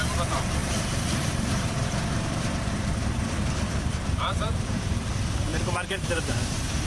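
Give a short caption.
Auto-rickshaw's small engine running as it drives through traffic, heard from inside the open cabin with road noise.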